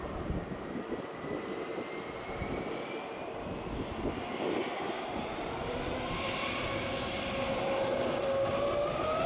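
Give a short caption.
Airbus A320neo's CFM LEAP-1A turbofans spooling up to takeoff thrust.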